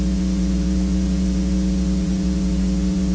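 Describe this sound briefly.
Steady electrical mains hum: a low buzz with several overtones over a faint hiss, unchanging throughout.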